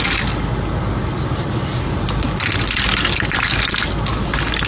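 Domestic duck dabbling its bill in a plastic cup of water: spells of rapid wet clicking and slurping, busiest about three to four seconds in, over a low steady hum.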